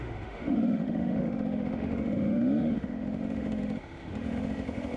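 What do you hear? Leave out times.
2001 Kawasaki KDX 220 two-stroke single-cylinder dirt bike engine being ridden on a trail. The throttle is worked on and off over and over, so the engine note climbs and drops back.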